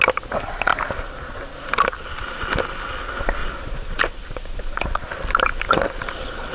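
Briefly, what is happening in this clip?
Muffled sloshing and gurgling of seawater recorded by an underwater camera, broken by irregular sharp clicks and knocks.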